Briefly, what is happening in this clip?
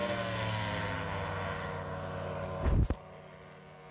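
Paramotor engine and propeller passing by, the note dropping in pitch and fading as it flies away.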